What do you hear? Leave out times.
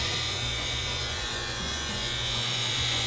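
Corded Wahl electric hair clippers with a number-one guard running with a steady buzz as they cut short hair, the rasp of the blades through the hair coming and going as they pass over the head.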